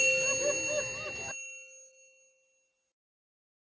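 A single bell-like chime ding that strikes sharply and rings out, fading away over about two seconds, as a logo sting.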